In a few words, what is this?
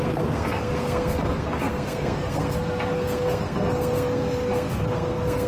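carton printing machine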